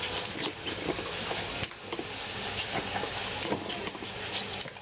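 Upturned clear plastic container scraping and knocking across a hard floor as a dog paws at it, a steady scraping hiss broken by many small clicks.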